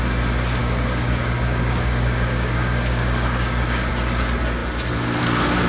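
Steady low mechanical hum of machinery running, with a second, slightly higher hum joining about four and a half seconds in.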